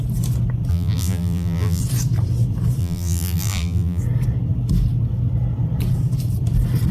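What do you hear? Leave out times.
Pinking shears cutting through the layered fabric and stabilizer of a stitched pouch: a run of irregular snips with sharp blade clicks, over a steady low hum.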